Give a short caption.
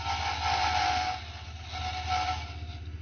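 Benchtop wood lathe motor humming steadily while a hand-held turning tool cuts detail into the spinning wooden pen blank.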